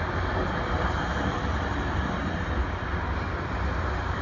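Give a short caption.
GO Transit bilevel passenger train rolling out of the station, a steady rumble of coaches and wheels on the rails.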